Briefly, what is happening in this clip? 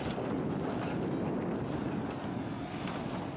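Pickup truck with a Western straight snowplow blade pushing snow as it drives up close to the microphone.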